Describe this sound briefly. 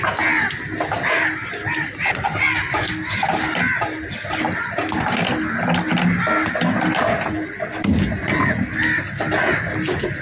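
Knife cutting goat meat on a wooden chopping stump, with scattered sharp knocks of the blade against the wood, while birds call continually in the background.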